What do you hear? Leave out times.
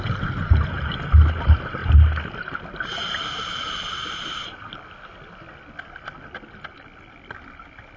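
Scuba breathing heard underwater through a regulator.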